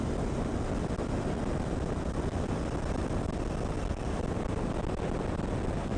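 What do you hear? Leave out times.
Royal Enfield Interceptor 650's parallel-twin engine running as the motorcycle is ridden at road speed, mixed with steady wind rush on the microphone.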